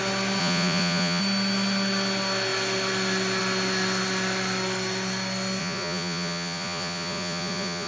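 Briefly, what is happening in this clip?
Electric random orbital sander running steadily on a wooden live-edge slab, with a thin high whine over its motor hum; the pitch dips slightly now and then as it is pressed into the wood.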